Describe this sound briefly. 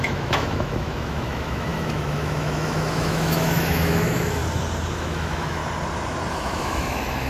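Cars and a pickup truck driving over a railroad grade crossing, engines humming low and tyres on the road and rails.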